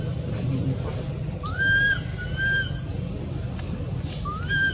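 Baby macaque crying: three short, high, whistle-like calls, each sliding up and then held, the loudest about two seconds in and the last near the end. A steady low hum runs underneath.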